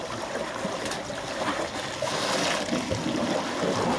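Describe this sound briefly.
Water rushing and splashing against a boat's hull as it moves along a river, a steady wash with no clear engine note.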